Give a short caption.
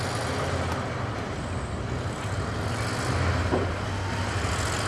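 Hyundai dump truck's diesel engine running with the bed tipped while wet soil slides off in several rushes.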